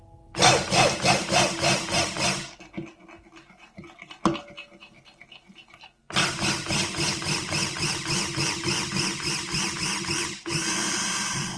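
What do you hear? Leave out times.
Immersion blender running in raw soap batter in a glass bowl, blending the oils and lye toward emulsion. It runs in two bursts.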